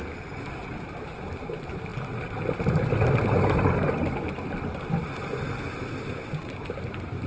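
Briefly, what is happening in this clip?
Underwater ambience of a scuba dive: a steady rush of water noise.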